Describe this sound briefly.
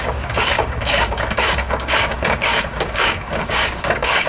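Socket ratchet clicking in quick, repeated strokes as a 13 mm battery hold-down bracket bolt is undone.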